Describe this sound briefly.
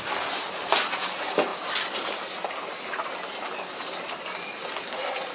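Steady light rain, with scattered crackles of the clear plastic raincoat as it is handled and drops strike it.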